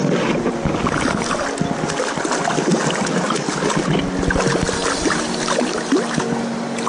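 A hooked trout splashing and thrashing at the surface of a shallow stream as it is played in, in many short, irregular splashes over the steady rush of the stream.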